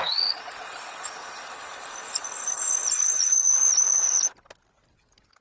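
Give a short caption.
A 1-inch drill bit in a metal lathe cutting into round bar stock, squealing at a high pitch over the running lathe.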